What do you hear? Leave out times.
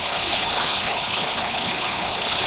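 SHARC PC400 plastic crusher running and grinding SAN and PP plastic pieces fed into its hopper: a loud, steady mechanical noise.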